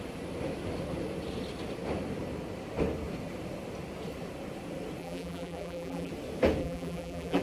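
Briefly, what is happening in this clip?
Passenger train running slowly on the rails: a steady rumble broken by a few sharp clanks from the wheels and couplings.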